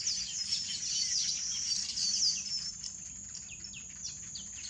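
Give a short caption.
Village weavers chattering in a colony: many overlapping high, buzzy chirps and short calls over a continuous high-pitched buzz.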